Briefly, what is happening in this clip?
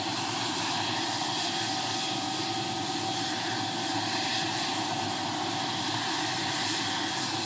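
Light police helicopter sitting on the ground with its engine and rotor running: a steady, loud whine over a dense rush that holds even throughout.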